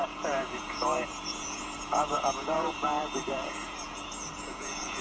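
An amateur radio operator's voice on the 40-metre band, received by a homebuilt regenerative receiver and heard through its speaker with steady band hiss behind it.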